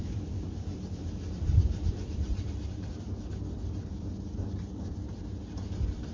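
Fine-grit wet-and-dry sandpaper rubbing by hand on a frosted plastic headlight lens, a soft steady rub as the oxidised surface and earlier sanding scratches are worked out. A low bump about one and a half seconds in.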